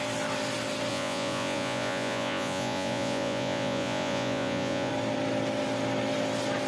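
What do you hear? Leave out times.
Pressure washer running, a steady motor-pump hum under the loud hiss of the water jet spraying an air-conditioner outdoor unit.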